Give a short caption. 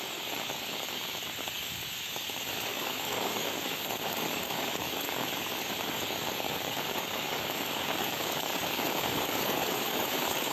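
Heavy rain pouring steadily onto wet pavement and standing water, a dense even hiss that swells and eases a little.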